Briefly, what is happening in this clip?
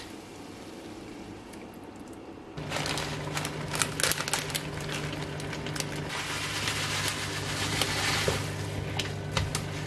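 Onion, carrot and chopped tomato sizzling in a frying pan while a wooden spatula stirs, tapping and scraping against the pan.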